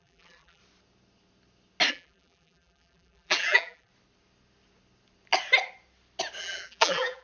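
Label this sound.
cough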